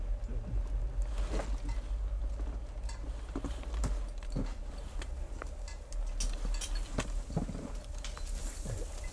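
Scattered light knocks and scrapes, a few every second and most frequent in the second half, over a low steady rumble and a faint steady hum.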